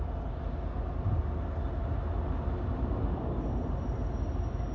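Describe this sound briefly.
Class 66 diesel locomotives running.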